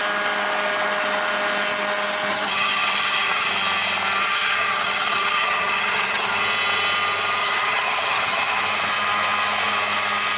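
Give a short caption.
Composite FX Mosquito ultralight helicopter running: its two-stroke engine and rotor make a loud, steady pitched buzz.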